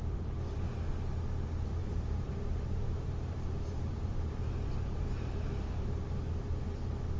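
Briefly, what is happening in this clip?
Steady low hum of room noise.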